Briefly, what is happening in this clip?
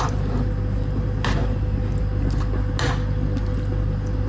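Diced onion and chicken pieces sizzling in a nonstick frying pan, with a few sharp clicks of a metal spoon against the pan as the food is stirred.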